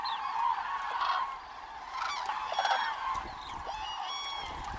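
A flock of common cranes calling, many loud trumpeting calls overlapping one another.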